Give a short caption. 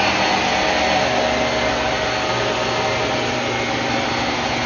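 Hart Pro bagless upright vacuum cleaner running steadily as it is pushed over a tile floor.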